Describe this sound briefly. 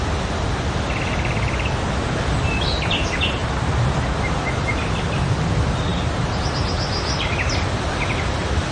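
Outdoor ambience: a steady hiss of background noise with scattered short bird chirps and calls throughout.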